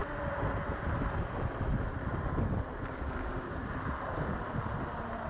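Loud wind buffeting the microphone of a camera on a moving e-bike, with road traffic rumbling underneath.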